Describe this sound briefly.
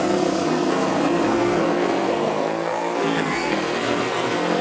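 Diesel engine of a UD Trucks tractor unit pulling a fully loaded semi-trailer at crawling speed, running steadily under load.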